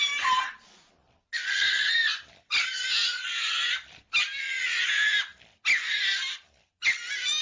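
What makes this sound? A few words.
dog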